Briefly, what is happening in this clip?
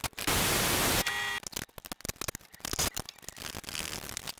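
Hand ratchet clicking irregularly as 19 mm motor-mount nuts are worked loose.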